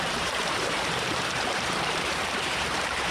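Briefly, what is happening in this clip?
Muddy rainwater runoff rushing down a shallow dirt drainage ditch.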